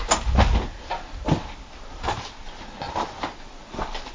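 Footsteps crunching and scuffing over broken plaster and debris on a derelict floor: scattered, irregular taps and crunches.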